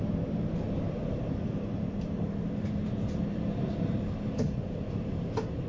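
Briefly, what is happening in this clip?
Berlin S-Bahn class 484 electric multiple unit heard from inside the carriage while running.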